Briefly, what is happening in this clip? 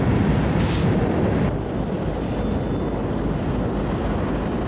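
Freight train rolling past at close range.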